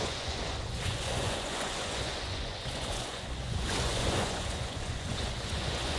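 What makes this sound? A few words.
waves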